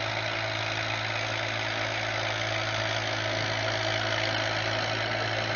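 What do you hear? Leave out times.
Tractor's diesel engine running steadily under load as it pulls a cultivator through the field, growing steadily louder as it approaches.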